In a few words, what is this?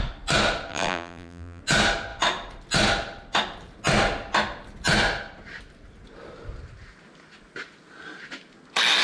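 power tool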